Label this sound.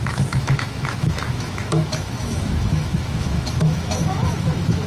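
applause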